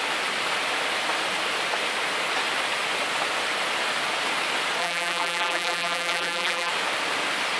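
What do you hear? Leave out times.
Steady rushing of a river running close by, an even unbroken water noise.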